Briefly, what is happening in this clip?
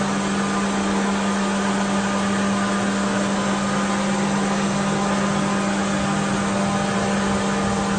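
Subaru Baja's flat-four engine idling with the A/C running, a steady hum with a constant droning tone. The system is being charged with R134a at this point.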